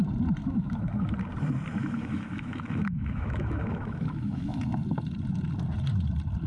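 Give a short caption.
Muffled underwater rumble and bubbling from a scuba dive, with a steady motor-like hum underneath.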